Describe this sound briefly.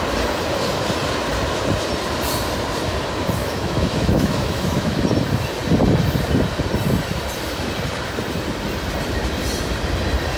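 Freight train tank cars rolling past: the steady rumble and clatter of steel wheels over the rails.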